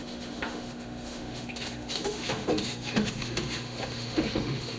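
Parts washer running: cleaning solvent flowing from the nozzle and splashing over a steel steering column in the tub, over a steady hum, with a few light knocks as the column is handled.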